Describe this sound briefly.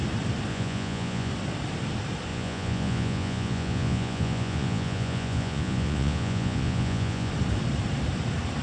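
Thunderstorm: steady rain hissing.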